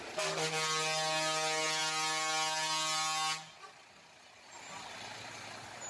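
Truck air horn blowing one long blast of about three seconds, several notes sounding together, starting about half a second in and cutting off sharply. It rises over the running of a slowly passing Volvo FH tractor unit, whose engine noise carries on after the horn stops.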